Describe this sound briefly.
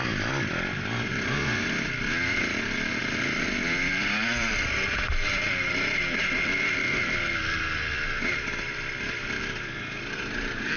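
Dirt bike engine being ridden, its pitch rising sharply in five or so bursts of throttle with steadier running between.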